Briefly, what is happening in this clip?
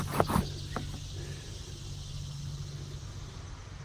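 Bow drill running for a friction fire: a wooden spindle, spun by a bow strung with wild dogbane cordage, grinding against the hearth board in a fast, even back-and-forth rhythm.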